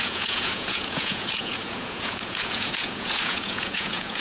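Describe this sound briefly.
Scattered light knocks, clicks and rustles of wooden stakes being stood against a log shelter frame.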